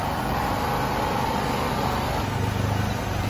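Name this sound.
engine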